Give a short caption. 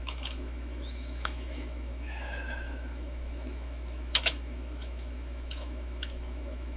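Sparse computer mouse clicks over a low steady hum, near silence otherwise.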